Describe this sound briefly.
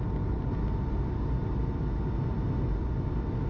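Steady cabin noise of an Airbus A220-300 in flight: a loud, deep rumble of airflow and Pratt & Whitney PW1500G geared turbofans, with a thin, steady high whine above it.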